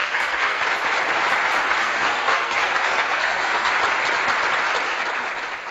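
Audience applauding in a steady round of clapping that fades out near the end.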